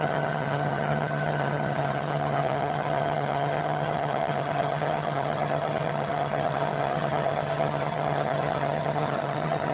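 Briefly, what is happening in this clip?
Cummins Big Cam III NTC-400 inline-six turbo diesel idling steadily, still cold after a cold start, with a thin high whine over the idle.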